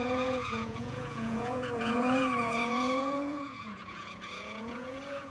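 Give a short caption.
Toyota Mark X's V6 engine revving hard as the car drifts in circles, its revs rising and falling over and over, with the tyres squealing and skidding.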